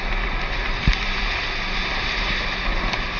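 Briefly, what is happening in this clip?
Golf cart driving along a wet road: a steady running rumble and tyre noise, with wind buffeting the microphone.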